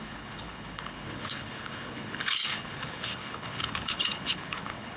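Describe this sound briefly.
Fingers handling a small opened plastic case with a circuit board inside: scattered light clicks and taps.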